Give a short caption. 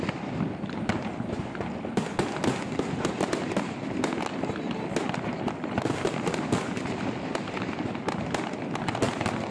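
Fireworks going off in a rapid, unbroken run of bangs and crackles.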